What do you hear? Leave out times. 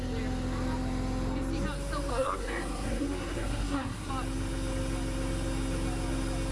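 A vehicle engine running steadily at one even pitch.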